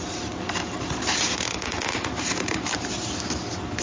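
A picture-book page being turned by hand: paper rustling and scraping, with a quick run of crisp flicks about two seconds in.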